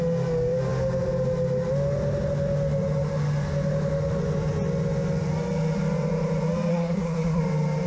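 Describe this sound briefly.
Motor and propeller of an RC model plane, recorded from its onboard camera, running steadily at flight throttle with a held drone-like pitch over wind noise.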